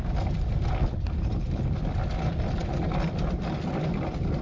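Horse pulling a driving cart at speed across grass: hoofbeats and the steady rumble and rattle of the cart and harness, with wind buffeting the microphone.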